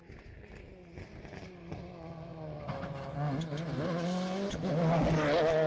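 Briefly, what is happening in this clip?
Rally car engine approaching at speed.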